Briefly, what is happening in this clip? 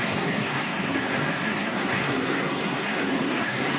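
OMNI CNC router spindle cutting wood as it engraves a relief, running steadily with a low hum and a high whine over a dense rush from the cutter and dust-extraction vacuum.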